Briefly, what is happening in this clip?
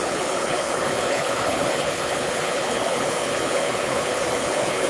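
Handheld hair dryer running steadily, blow-drying a cat's fur.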